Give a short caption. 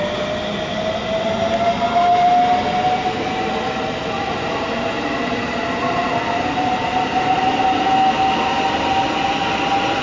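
Electric train pulling out.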